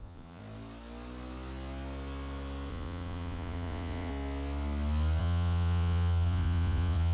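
Small electric motor with an off-balance weight on its shaft, hot-glued to a plastic cup as a homemade vibration cleaner, switching on and running with a buzzing hum. It rises in pitch and gets louder as it spins up, then steps up again and grows louder about five seconds in as more voltage is given.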